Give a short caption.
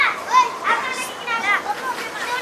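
Many children shouting and calling out at once, their high voices overlapping in quick rising and falling cries: children in canoes and in the water below the ship calling up for thrown coins.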